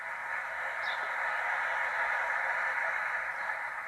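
Audience applause heard through a television speaker, thin and faint, swelling in the middle and fading away toward the end.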